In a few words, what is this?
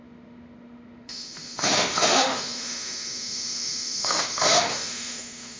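impact wrench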